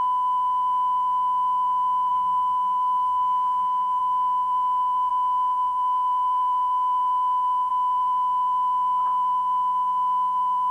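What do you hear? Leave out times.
Off-air test tone of a TV channel after sign-off: one steady, unbroken high-pitched beep that starts abruptly and holds at a constant pitch and level.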